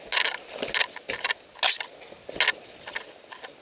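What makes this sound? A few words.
footsteps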